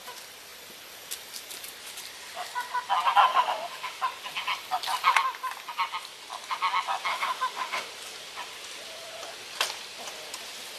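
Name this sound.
chicken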